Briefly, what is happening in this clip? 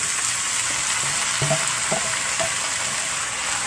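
Shredded white radish (daikon) stir-frying in hot oil, sizzling steadily while a spatula stirs it. There are scattered short knocks and scrapes of the spatula against the pan.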